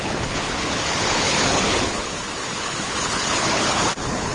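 Ocean surf breaking and washing up the beach, with wind buffeting the microphone; the wash swells about one and a half seconds in.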